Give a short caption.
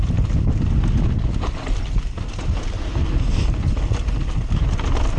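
Mountain bike ridden fast down a rough dirt trail: wind buffeting the action camera's microphone in a constant low rumble, with the bike rattling and knocking over roots and rocks.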